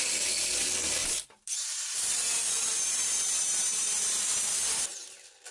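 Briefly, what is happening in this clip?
Angle grinder with an abrasive cutting disc cutting through a rusty steel strip: a high whine with gritty cutting noise.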